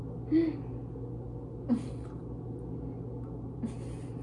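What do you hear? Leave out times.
Steady low room hum with small sounds of people tasting food.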